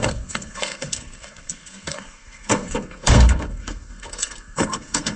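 A pickup truck's cab door slams shut with a single heavy thump about two-thirds of the way in. Around it come lighter knocks and scuffs of someone climbing onto the truck's rear bumper and tailgate.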